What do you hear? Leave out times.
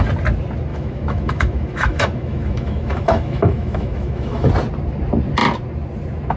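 Light plastic clicks and knocks as the air-filter and top-cover parts of a Husqvarna chainsaw are handled and fitted.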